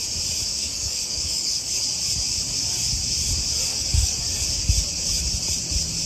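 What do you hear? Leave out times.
Cicadas buzzing in a steady, continuous, high-pitched chorus, with a few low thumps.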